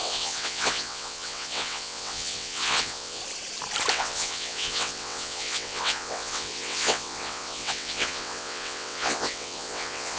En descendant le Riou, les pieds dans l'eau
Provence-Alpes-Côte dAzur, France métropolitaine, France, 19 July 2020, ~18:00